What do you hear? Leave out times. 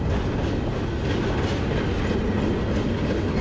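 Steady, loud running noise of a moving freight train heard from aboard an intermodal well car: wheels on the rails and the car rattling along.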